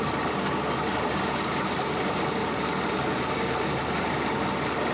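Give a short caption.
Borewell drilling rig running steadily while drilling: the loud, even noise of the rig's engine and compressor.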